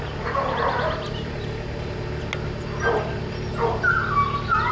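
A pack of foxhounds baying in a chorus of overlapping cries, coming in bouts and turning into longer held cries near the end. A single sharp click about two seconds in.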